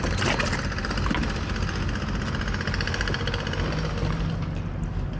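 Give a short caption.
Light clicks and knocks of fishing gear being handled on a kayak.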